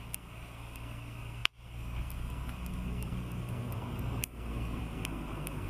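Split kindling burning in a small metal fire pit, crackling with scattered sharp pops and one louder snap a little under two seconds in, over a steady low hum.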